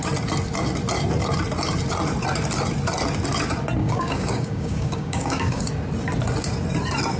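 A spoon stirring a thin liquid sauce in a small stainless-steel bowl, with irregular light clinks and scrapes against the metal.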